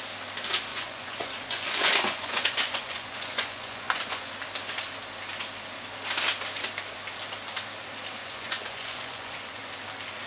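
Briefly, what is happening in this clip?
Diced chicken, onion and corn sizzling in oil in a frying pan, a steady crackle with many small pops and spits.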